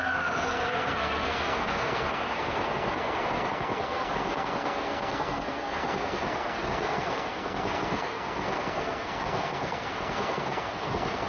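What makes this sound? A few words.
passenger train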